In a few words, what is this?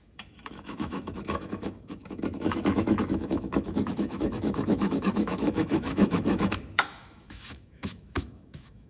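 sander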